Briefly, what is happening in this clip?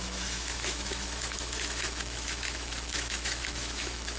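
Guinea pig munching lettuce leaves: irregular crisp crunching clicks from its chewing, over a steady low hum.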